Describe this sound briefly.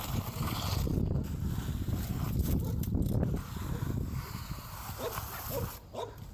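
Riding a bicycle on pavement: wind rushing over the microphone and tyre noise, with frequent clicks and rattles.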